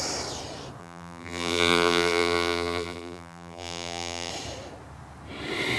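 A woman breathing slowly and audibly, in and out in turn: four long breath sounds, each about a second, with short pauses between.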